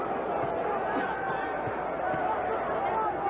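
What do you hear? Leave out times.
Arena crowd at a boxing match: a steady hubbub of many voices, shouting and calling out.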